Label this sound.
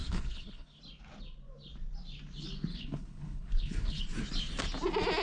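goat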